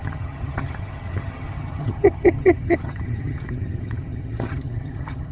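Pickup truck engine idling, a steady low rumble with an even pulse.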